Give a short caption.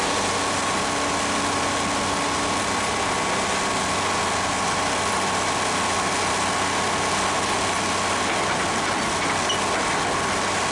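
Hyundai Robex 290LC-3 excavator's diesel engine running steadily while the machine works, with a steady high whine over the low engine note.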